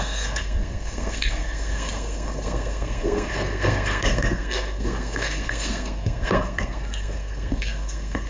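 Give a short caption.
Scattered light clinks and taps of a spoon against serving bowls and plates during a meal.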